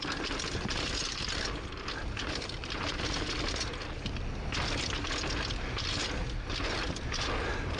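Downhill mountain bike descending a dirt trail at speed: steady wind rush on the microphone, with the tyres rumbling over the dirt and the bike rattling over bumps. A brief rising tone comes right at the end.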